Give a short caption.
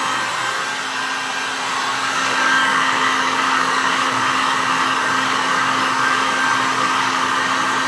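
Electric heat gun blowing hot air over wet acrylic pour paint.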